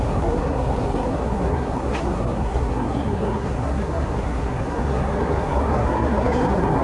Berlin: Vermessungspunkt Maybachufer / Bürknerstraße - Klangvermessung Kreuzkölln ::: 20.08.2010 ::: 01:21